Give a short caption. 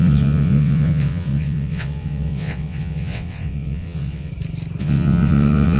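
Yamaha 50cc dirt bike engine idling.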